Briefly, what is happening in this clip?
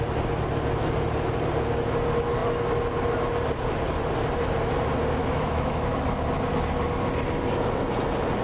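Interior drone of a 2006 New Flyer D40LF transit bus under way: its Cummins ISL inline-six diesel and ZF six-speed automatic transmission running steadily, with road and rattle noise in the passenger cabin. A faint whine sits above the low engine drone throughout.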